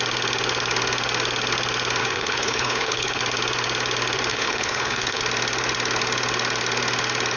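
8mm film projector running: a steady, fast mechanical clatter over a constant motor hum.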